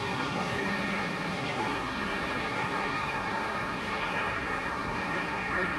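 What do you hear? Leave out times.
A column of fire engines and ambulances driving past, engines running and tyres hissing on the road.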